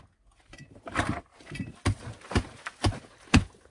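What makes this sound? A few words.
pickaxe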